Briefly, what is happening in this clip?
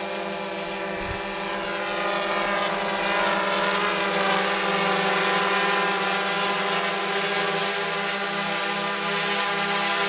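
Tarot 650 Sport multirotor's Gartt 330 kV motors and propellers humming as it hovers: a steady drone of several tones whose pitch drifts up and down as the motors hold position.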